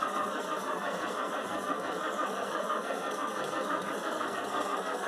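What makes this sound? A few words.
diesel engine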